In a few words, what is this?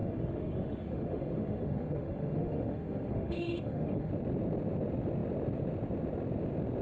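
motorcycle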